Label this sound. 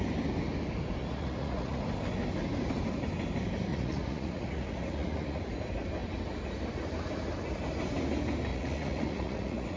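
freight train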